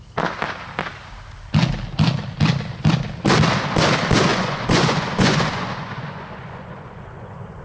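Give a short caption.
Road Killers 500-gram fireworks cake firing: a long run of sharp shots as the tubes launch and the shells break loudly overhead.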